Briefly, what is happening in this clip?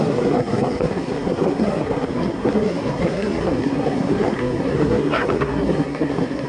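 Wind buffeting the microphone of a camera on a moving motorcycle, with the motorcycle's engine running steadily underneath.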